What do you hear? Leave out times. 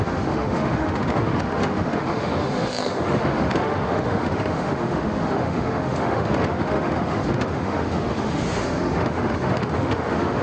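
Hazara Express passenger train running at speed: a loud, steady rushing rumble with a few brief clicks.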